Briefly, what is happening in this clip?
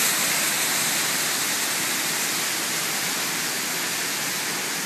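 Waterfall on a creek.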